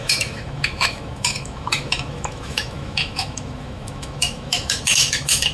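Metal spoon clicking and clinking against a glass canning jar while black beans are scooped out into a slow cooker. A few light clicks at first, then a quick run of clinks near the end.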